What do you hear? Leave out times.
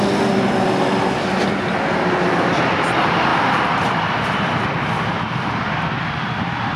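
Boeing 737-800's CFM56-7B jet engines running steadily.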